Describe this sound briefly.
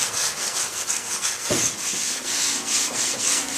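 Wood being rubbed by hand, as in hand sanding.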